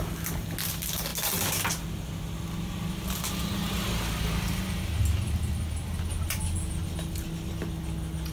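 Light, scattered clicks of wooden chopsticks against a plate, with a brief louder scraping noise about a second in, over a steady low hum.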